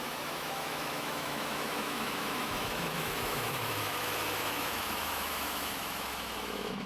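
Timberking 1220 band sawmill running under load, its engine driving the band blade through an oak cant with a loud, steady sawing hiss over the engine. Near the end the cutting sound drops away abruptly as the blade runs out of the log.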